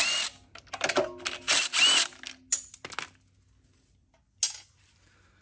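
Cordless DeWalt impact driver with a 10 mm socket running in several short bursts, loosening the nuts that hold the air filter box on a small engine. Near five seconds there is one sharp click.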